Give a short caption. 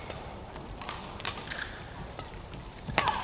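Badminton rally.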